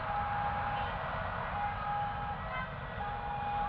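Two-tone siren alternating between a higher and a lower note, each held a little under a second, over a steady wash of traffic noise.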